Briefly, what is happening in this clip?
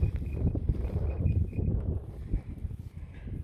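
Wind rumbling on the microphone.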